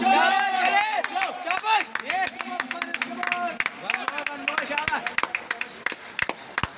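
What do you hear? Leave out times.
Voices in a table tennis hall.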